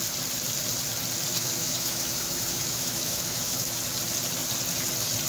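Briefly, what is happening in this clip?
Chopped peppers, onion and tomato sizzling in oil in a frying pan, a steady hiss.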